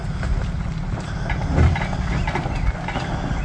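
Low, steady rumble of a tow vehicle's engine pulling a trailer-mounted portable sawmill slowly away down a gravel drive, with a dull thump about one and a half seconds in.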